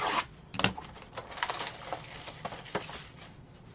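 Cardboard trading-card box being handled and opened: rustling and scraping against the table and hands, with a louder rustle at the start and a sharp tick a little under a second in, then lighter rustling.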